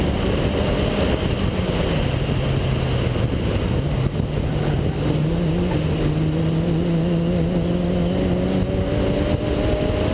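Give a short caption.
A car engine working through an autocross course.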